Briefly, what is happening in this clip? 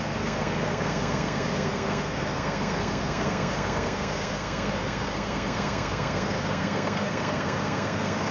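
Oil-fired, Japanese-built steam locomotive running with a steady, continuous noise.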